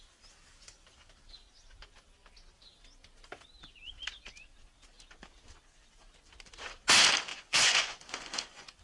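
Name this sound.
ambience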